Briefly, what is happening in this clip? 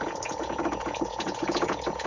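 Domestic ducks, a Blue Swedish among them, dabbling with their bills in water and wet mash, giving a fast, continuous wet clatter of bill clicks and slurps.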